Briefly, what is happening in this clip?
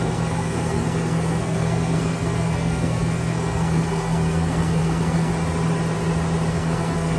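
Toshiba CNC grinder running under power: a steady mechanical hum with a strong low tone.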